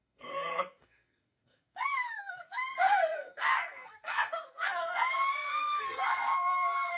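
A young man's high-pitched falsetto squeals and wails made as a comic noise, sliding up and down in pitch, with one long held note that drops off near the end. A short breathy huff comes before them.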